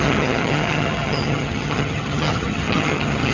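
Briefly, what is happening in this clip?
Class M2 diesel locomotive, number 572, hauling a passenger train slowly alongside a platform.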